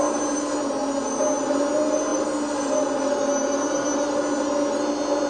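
Servonaut SMB sound module in an RC hydraulic excavator playing a simulated diesel engine sound, running steadily, with a high whine that shifts in pitch as the excavator arm and bucket move.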